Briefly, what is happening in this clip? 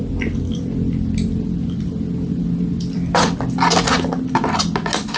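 Chopsticks rummaging in a paper-lined takeaway box.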